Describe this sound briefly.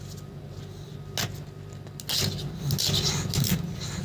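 Fresh haakh (Kashmiri collard greens) being cleaned by hand.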